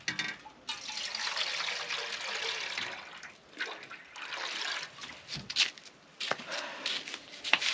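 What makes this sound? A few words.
pouring water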